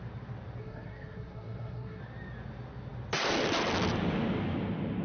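A single shot from a Barrett M107 .50 BMG rifle about three seconds in: a sudden, very loud blast whose echo rings on in the indoor range for a couple of seconds, over a steady background hum.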